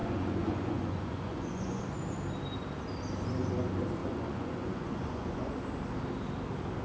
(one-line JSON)
{"title": "Erholungsstätte Lörick, Düsseldorf, Deutschland - düsseldorf, lörick, rhine side, test alarm", "date": "2012-04-02 12:00:00", "description": "Close to the rhine side on an spring noon. The sound of a siren test alarm ending then fading into the nature ambience crossed by plane traffic sounds passing by. In the distance the sound of a construction site, ships passing by and some passengers on the footwalk.\nsoundmap nrw - social ambiences and topographic field recordings", "latitude": "51.25", "longitude": "6.74", "altitude": "36", "timezone": "Europe/Berlin"}